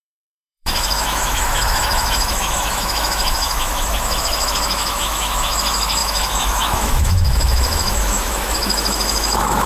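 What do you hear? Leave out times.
Rice-field ambience: insects shrilling.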